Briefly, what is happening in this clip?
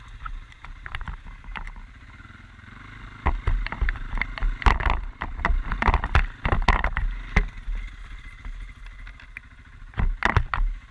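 Quad bike (ATV) running with irregular bursts of knocks and clatter.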